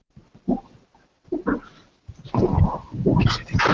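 A young girl's voice speaking faintly into a microphone over a video-call link: a few brief sounds at first, then steady talk through the second half.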